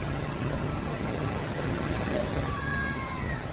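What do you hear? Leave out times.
Mountain waterfall.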